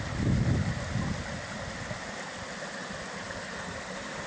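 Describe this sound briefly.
Small forest stream running over rocks and flat rock slabs: a steady rush and splash of water.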